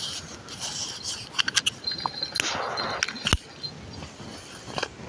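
Handling noise of a phone camera being carried: a few light clicks, then three sharp knocks, the loudest about three and a half seconds in, with a faint thin high ring held between them.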